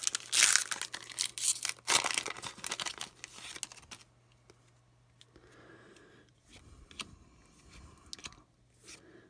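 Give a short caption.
Trading cards being handled and flicked through, short light clicks.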